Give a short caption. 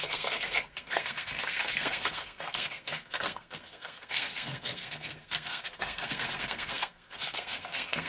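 Sandpaper rubbed back and forth by hand on Schedule 40 PVC pipe in quick scratchy strokes, with a few brief pauses, roughing up the pipe's surface before gluing.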